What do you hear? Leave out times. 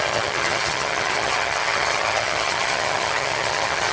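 2006 Harley-Davidson Ultra Classic's Twin Cam 88 V-twin engine, fitted with an aftermarket exhaust: a few faint clicks.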